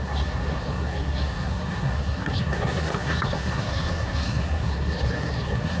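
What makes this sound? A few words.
animal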